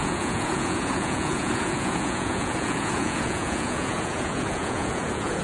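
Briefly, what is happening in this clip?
Whitewater rapids of a fast river pouring over rocks: a loud, steady rushing of water.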